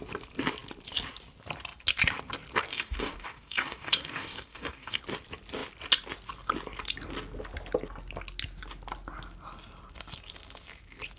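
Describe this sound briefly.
Close-miked eating of roast pork on the bone.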